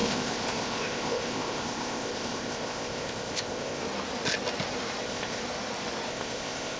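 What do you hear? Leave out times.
Sundae bokkeum (blood sausage and pork offal) stir-frying and sizzling in a hot pan, with a metal spatula scraping and clacking against the pan at irregular intervals. A steady hum runs underneath.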